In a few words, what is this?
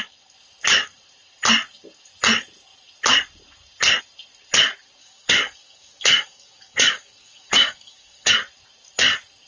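hand clap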